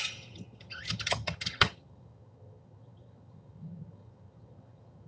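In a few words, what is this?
air rifle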